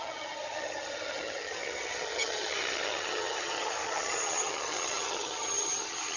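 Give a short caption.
E-flite F-16 Falcon model jet's 80 mm electric ducted fan whining in flight overhead, fading as the jet draws away.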